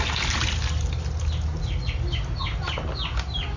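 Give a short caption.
Water splashing and streaming back into a plastic basin as handfuls of wild ground mushrooms are squeezed and rinsed, louder in two swells.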